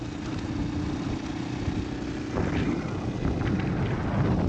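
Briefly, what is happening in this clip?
Motorcycle engine running steadily while riding, with wind rushing and buffeting over the microphone.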